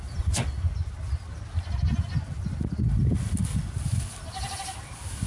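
A goat bleats once, briefly, near the end, over low rumbling bursts in the middle and a single sharp click near the start.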